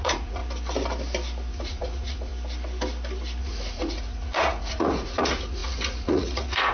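Small metallic clicks and clinks of a screwdriver working the saw bolts and saw nuts out of a handsaw's wooden handle: a few light clicks near the start, then a run of about six sharper clicks in the second half, over a steady low hum.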